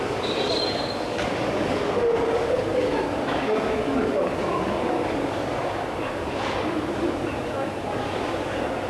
Soundscapes > Indoors
Shopping Mall
Old recording, made probably with phone, while shopping at the mall, most likely around February 2015 You can hear supermarket, the mall hallway and underground parkig lot sounds. Some highlights: #2:00 Supermarket PA, then some mic distortion #3:00 Waiting in line, then buying #5:20 Packing #6:00 Leaving supermarket, then mall hallway #6:40 Escalator ride to the underground parking lot
hall, shopping, mall